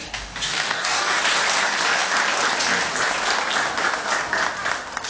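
A class applauding, many hands clapping together: it starts just after the opening, fills out within the first second and goes on steadily.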